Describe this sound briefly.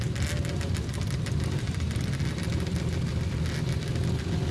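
Several classic motorcycle engines idling together in a queue, with a throttle blipped now and then.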